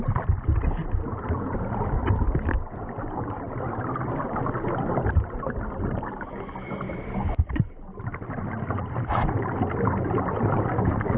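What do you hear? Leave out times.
Muffled underwater rushing noise of water moving past a camera in a waterproof housing during a drift dive.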